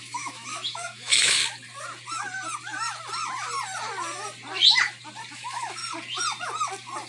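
A litter of newborn German Shepherd puppies whimpering and squeaking, with many short rising-and-falling cries overlapping one another. They are hungry puppies crying to be fed. There is a brief burst of noise about one and a half seconds in.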